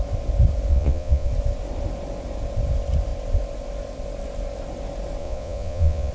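Wind buffeting the microphone in low, uneven gusts over a steady faint hum. From about a second in, a faint high-pitched pulsing repeats several times a second.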